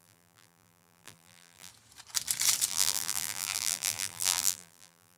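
A foil baseball card pack being torn open, its wrapper crinkling for about two and a half seconds, starting a little past two seconds in, with a couple of light clicks before it.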